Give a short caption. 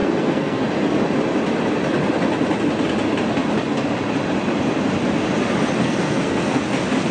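Freight train of covered hopper cars rolling past at speed: a steady rumble and rattle of steel wheels on the rails with clickety-clack over the joints.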